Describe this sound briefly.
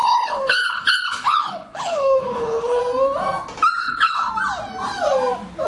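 Four-week-old flat-coated retriever puppies whining and yelping: a run of high, wavering whines.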